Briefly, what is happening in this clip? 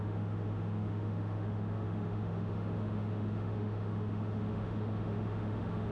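Steady drone of a Van's RV-12's Rotax 912 flat-four engine and propeller in flight, heard inside the cockpit.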